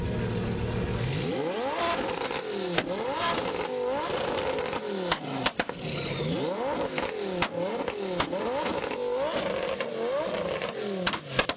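Lamborghini Huracán's V10 idling, then revved in quick blips about once a second, the pitch shooting up and dropping back each time. Sharp exhaust cracks go off between several of the revs.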